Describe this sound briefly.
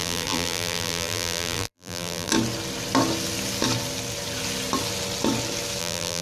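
Tomatoes and onions sizzling in hot oil in a metal wok while a metal spoon stirs them, clinking and scraping against the pan many times.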